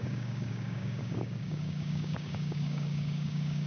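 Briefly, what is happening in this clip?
Engine of a small wooden motorboat running steadily under way, with water rushing past the hull.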